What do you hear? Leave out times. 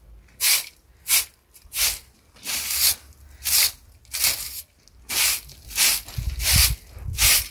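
Dry grass or vegetation rustling and tearing in a long series of short crunchy strokes.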